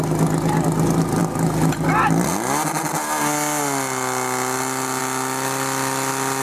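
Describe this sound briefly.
Portable fire pump engine running at a steady idle.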